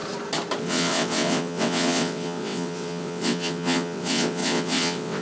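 Irregular clicks and knocks as a videotape is handled and loaded into a VCR and its buttons are pressed, over a faint steady hum.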